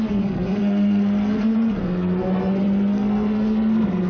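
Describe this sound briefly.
Škoda Fabia R5 rally car's 1.6-litre turbocharged four-cylinder engine heard from inside the cockpit, held at high revs.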